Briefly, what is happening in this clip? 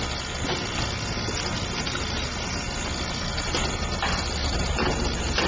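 Refrigeration vacuum pump running steadily with a low drone while a system is evacuated, with scattered clicks from the brass manifold gauge valves and hoses being handled.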